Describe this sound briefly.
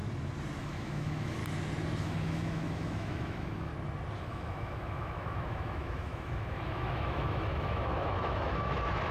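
Jet airliner engines rumbling at a distance.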